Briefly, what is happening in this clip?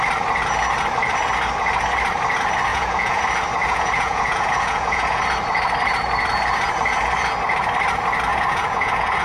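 Model railroad trains running: a steady mechanical rattle and whir with no breaks or sudden sounds.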